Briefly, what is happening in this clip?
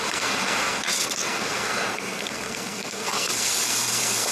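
A metal ladle stirs and scrapes through a large pan of simmering tteokbokki sauce, with scattered clinks against the pan.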